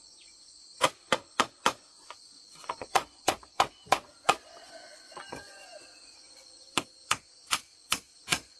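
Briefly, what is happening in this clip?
Steady high buzzing of insects.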